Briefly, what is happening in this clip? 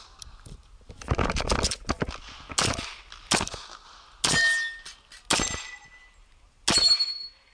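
STI 2011 Edge .40 pistol firing rapid strings of shots in pairs and singles, with a ringing metallic ping after several shots as steel targets are hit.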